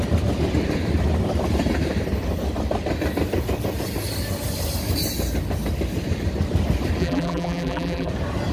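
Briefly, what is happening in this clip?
Freight cars (steel coil cars and tank cars) rolling past close by with a steady rumble. The wheels clatter again and again over the rail joints.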